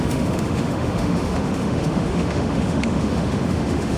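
A cat chewing food from a plastic tub close by, with scattered small clicks, over a steady low rumble.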